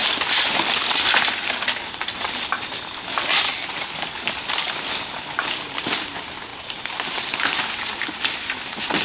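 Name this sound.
leaf rustling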